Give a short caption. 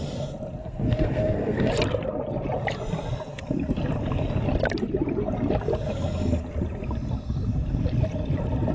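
Scuba divers' exhaled bubbles heard underwater, gurgling and rushing in repeated surges, over a steady hum.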